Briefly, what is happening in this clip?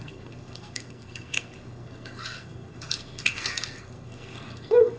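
Close-miked eating: chewing, lip smacks and crisp crackles as fingers tear meat from a fried pork chop, heard as scattered short clicks.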